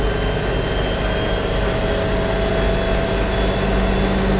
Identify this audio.
Sound effects > Objects / House appliances
Washing machine centrifuge 2
Our washing machine doing its water-extraction business on clothes being laundered.
washer, laundry